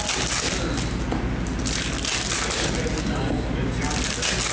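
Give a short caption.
Glossy Topps Chrome baseball cards being sorted by hand and dealt onto stacks on a table.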